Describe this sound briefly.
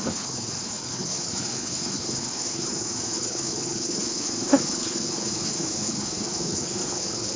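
Steady, high-pitched drone of an insect chorus.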